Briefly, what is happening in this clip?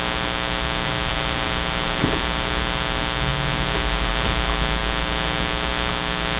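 Steady electrical hum.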